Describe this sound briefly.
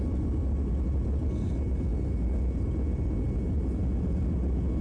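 Airliner jet engines spooling up to takeoff thrust, heard from inside the passenger cabin.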